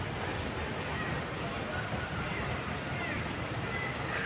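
Riverside nature ambience: insects droning steadily on a high note, with pulsing chirps, and scattered short bird calls over a low rumble of background noise.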